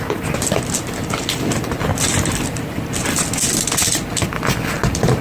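Packaging being picked and pulled at by hand: scattered small clicks and taps with short crinkling rustles, busiest about two and three and a half seconds in.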